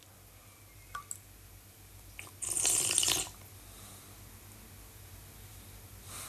Sound effects > Human sounds and actions
slurp water
drinking water from spoon
slurp, slurping, soup, spoon, water